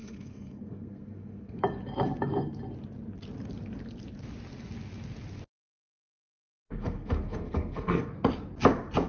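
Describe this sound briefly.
Cooking sounds in quick cuts: knocks and clinks of bowls and utensils, chopping, and the stirring of cod mince, with a hiss between them.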